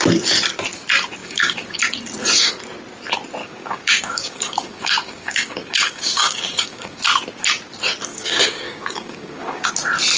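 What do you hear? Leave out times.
A person chewing mouthfuls of rice and mutton eaten by hand: many short mouth clicks at an irregular pace, with a few louder low thumps.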